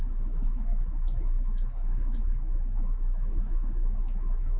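Steady low machine hum and rumble, with a few faint light clicks scattered through it.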